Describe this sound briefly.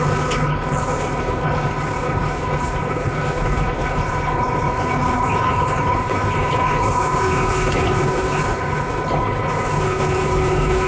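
Kubota SVL65-2 compact track loader's diesel engine running steadily, heard from inside the cab.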